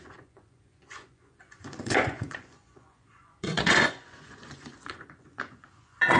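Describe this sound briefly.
Kitchen knife chopping through a bundle of garlic scapes onto a cutting board.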